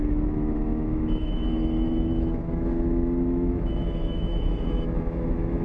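Motorcycle engine running steadily while riding, with wind rumble on the microphone. A high-pitched beep sounds twice, each about a second long.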